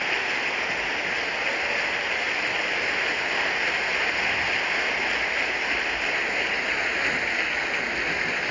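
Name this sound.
applause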